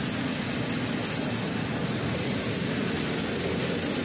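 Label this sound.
minibus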